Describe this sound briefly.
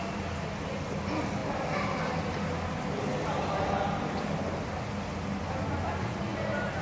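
Indoor swimming pool ambience: indistinct voices and children's chatter over a steady low hum.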